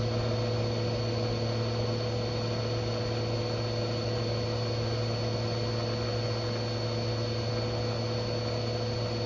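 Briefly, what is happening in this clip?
Vacuum cleaner motor running steadily with a high whine.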